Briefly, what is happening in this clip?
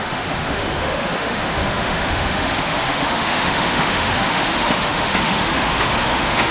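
Snowmelt stream rushing out from under a snow bridge over stones, a steady rush that grows gradually louder as the microphone nears the water.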